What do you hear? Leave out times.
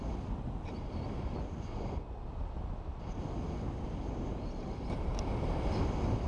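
Wind rushing over the microphone as a paraglider glides with its paramotor engine stopped.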